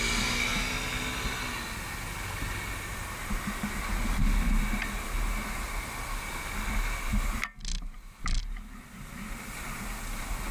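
Street traffic heard from a bicycle: cars driving past close by, with a motor scooter's small engine pulling away near the start. About seven and a half seconds in come two sharp knocks a little under a second apart.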